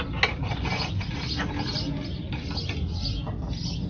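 A few light metallic clinks of a steel wire rod being handled against a homemade angle-iron stirrup bender, mostly in the first second and a half, while birds chirp over and over in the background.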